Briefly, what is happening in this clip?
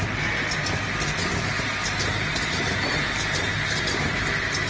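Automatic eye-drop bottle filling, plugging, capping and labeling line running steadily, its slat-chain conveyors and machinery making a continuous clattering noise with frequent light clicks.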